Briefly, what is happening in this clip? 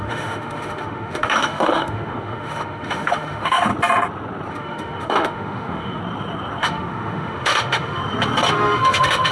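Unboxing of a toddler's push car: cardboard flaps and plastic wrapping rustling and scraping, with irregular knocks of plastic parts against the box and tiled floor, over a steady low hum.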